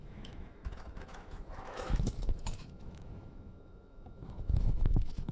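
Small clinks and knocks of a metal spoon and cup being handled while measuring out half and half, with a heavier thump about five seconds in.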